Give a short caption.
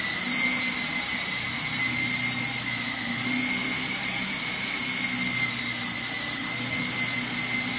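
Small indoor RC helicopter's electric motor and rotor whining steadily in flight, its pitch wavering slightly.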